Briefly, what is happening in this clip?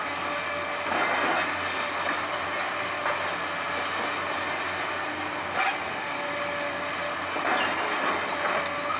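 Hitachi ZX870LCH-5 demolition excavator running steadily while its Verachtert VT 60 scrap shear bites into a steel structure.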